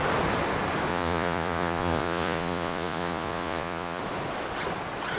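Surf breaking and washing over rocks, a steady rush of water, with wind buffeting the microphone.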